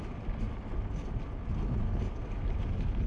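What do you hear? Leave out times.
Wind rushing over a bicycle-mounted action camera's microphone, with the bike's tyres rumbling on cracked asphalt while riding.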